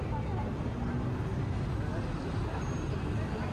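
Steady noise of city road traffic, with faint voices in it.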